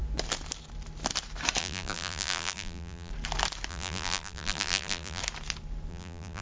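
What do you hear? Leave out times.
Plastic and foil packaging crinkling and rustling as it is handled: a foil zip bag, small clear zip bags of dried hamster food, and a paper bag being packed into a cardboard box. The crackle comes in quick, irregular bursts of handling with no steady rhythm.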